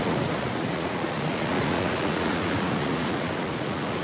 Storm. The howling wind.
Штормит, вой ветра.
June 2015